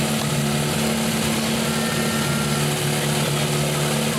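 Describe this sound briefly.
Portable fire pump's engine running hard while it drives water through the hoses in a fire-sport attack.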